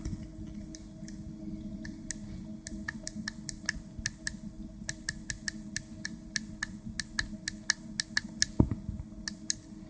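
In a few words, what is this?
toy watch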